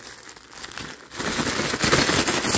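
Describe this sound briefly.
Plastic bag crinkling as a chocolate chip cookie is crushed inside it: a few scattered knocks.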